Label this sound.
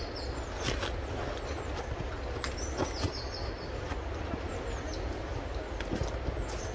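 songbird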